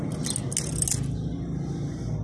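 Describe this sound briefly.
Metal clicks of a steel butterfly knife (balisong) being handled.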